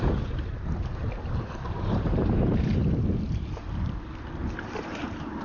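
Wind buffeting an open-air camera microphone as a low, uneven rumble that swells about one and a half seconds in, over sea water washing against a rocky shore.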